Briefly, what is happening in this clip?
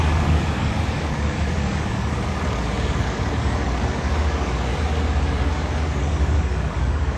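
Farm tractors' engines running as the tractors drive past one after another.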